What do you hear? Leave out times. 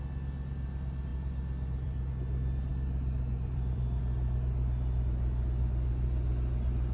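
Ram 1500 TRX's supercharged 6.2-litre V8 idling, heard from inside the cab as a steady low rumble that grows slightly louder.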